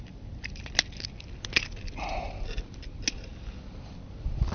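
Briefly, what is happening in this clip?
Scattered sharp metallic clicks and ticks as fishing pliers and a lure's hooks are worked free of a striped bass's mouth, over a low rumble.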